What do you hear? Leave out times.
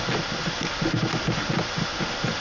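Screwdriver turning the screw of a stainless steel worm-drive hose clamp to tighten it around a plastic pipe elbow: an irregular run of small clicks, scrapes and soft knocks, coming in spurts.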